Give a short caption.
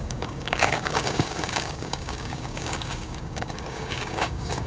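Close-miked crunching and chewing of a sugar-coated Korean corn dog, its crisp fried batter crackling in short irregular bites.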